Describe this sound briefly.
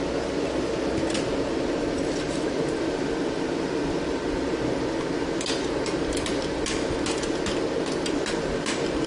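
SZ GCS16 roller-type resistance welder pulsing as its roller electrode is run along a thin steel sheet.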